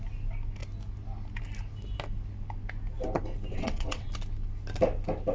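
Handling sounds from a plush talking unicorn toy as its plastic battery compartment is opened: a scatter of small plastic clicks and taps with some fabric rustling.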